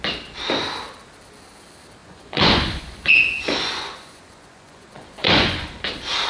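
A lifter's shoes stamp onto the gym floor in three reps about three seconds apart as he drills split jerks with a light stick. Each rep is a sharp landing stomp followed by two softer steps as the feet come back together. There is a brief shoe squeak in the second rep.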